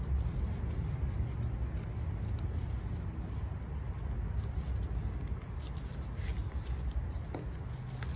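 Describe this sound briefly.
Scissors cutting watercolor paper, with a few small snips and paper handling over a steady low rumble.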